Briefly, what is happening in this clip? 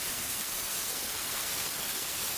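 Hand-held gas torch flame hissing steadily while heating a sand-packed exhaust pipe for bending.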